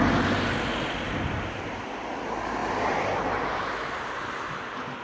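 A motor vehicle's engine running with a low hum, loudest at the start and fading, over steady wind noise.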